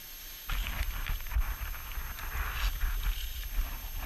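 Rustling and light knocking of leaves, twigs and clothing as the trap set is handled and the body-worn camera shifts, over a low rumble of handling on the microphone, with one sharper knock about one and a half seconds in.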